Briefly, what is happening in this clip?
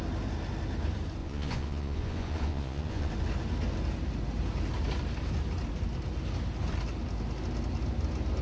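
Cabin sound of a Scania N230UD OmniCity double-decker bus under way: its five-cylinder diesel and ZF automatic gearbox running, with a steady low rumble of engine and road noise.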